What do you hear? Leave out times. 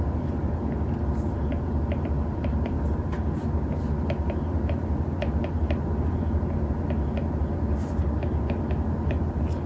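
Apple Pencil 2 tip tapping on an iPad Air 4's tempered-glass screen protector during handwriting: an irregular run of light clicks as the strokes are made. A steady low hum sits underneath.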